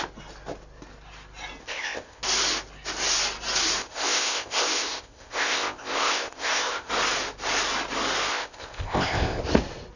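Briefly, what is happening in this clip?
Large two-handled saw (serrón) cutting through packed snow and ice.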